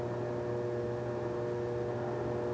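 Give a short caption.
Electric potter's wheel motor humming steadily as the wheel spins.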